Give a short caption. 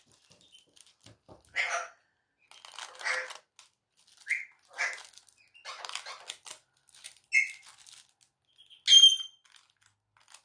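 Plastic bags of diamond-painting drills crinkling and scissors snipping, in short scattered bursts.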